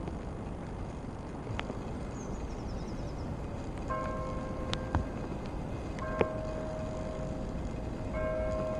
Route de marestaing, Monferran-Savès, France - Lockdown 1 km - noon - angelus rings (East)
Recorded during first lockdown, in the field near the road (1km from the church was the limit authorized).
Zoom H6 capsule xy
Drizzle and mist.